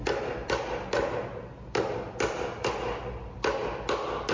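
Wooden mallet striking a pewter disc on a wooden block, beating it into a dish: nine sharp knocks in three quick groups of three, each with a short ring, the disc turned between groups.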